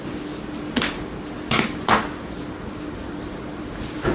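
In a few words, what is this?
hands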